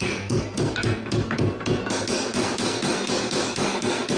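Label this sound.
hammer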